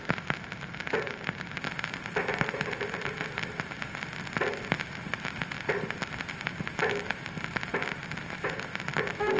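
Surface noise of a 1924 Paramount 78 rpm shellac record: steady crackle and hiss with a sharp click about every second.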